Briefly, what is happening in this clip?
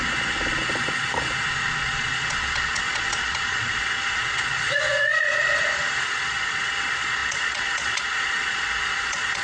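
Model steam locomotive's DCC sound decoder playing a steady steam hiss through its small onboard speaker while the locomotive stands still.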